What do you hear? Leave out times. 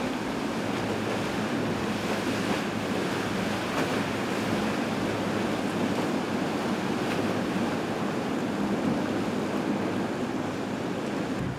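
Sea Ray 260's engine running steadily under power with the rushing splash of churned-up waves.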